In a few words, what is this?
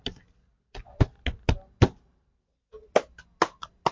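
dough slapping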